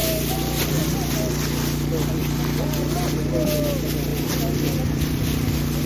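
A steady low engine hum, with faint voices in the background.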